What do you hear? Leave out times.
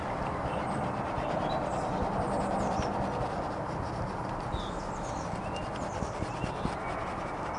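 A soft-bristled detailing brush scrubbing cleaner over a leather steering wheel, making a steady soft rubbing hiss.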